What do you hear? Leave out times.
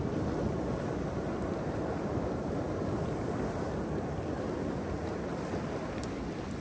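Ocean surf breaking and washing up a black-sand beach around stranded chunks of glacier ice, a steady rush of water.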